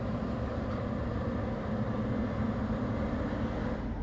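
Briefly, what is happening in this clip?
New Holland CR 10.90 combine harvester at work in wheat.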